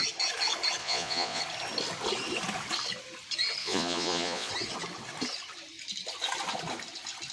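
A boat paddle dipping and pulling through river water, with uneven splashing and trickling; no engine is running.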